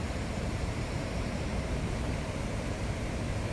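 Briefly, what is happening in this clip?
A large waterfall in high, muddy flow crashing into a churning pool: a steady, unbroken rush of falling water.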